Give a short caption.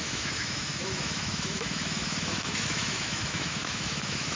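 Lake snails sizzling on a wire grill over a charcoal fire: a steady hiss with three sharp pops scattered through it.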